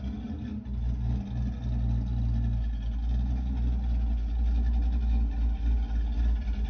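Box Chevy's engine running steadily, growing a little louder near the end.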